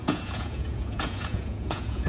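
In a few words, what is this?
firefighting tools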